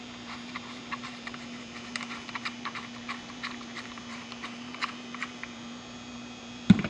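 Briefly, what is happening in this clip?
Light clicks and taps of a UFO-style LED high bay light and its cord being handled and hung on a ceiling hook.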